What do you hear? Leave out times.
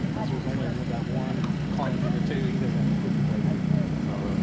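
Racing kart engines at speed.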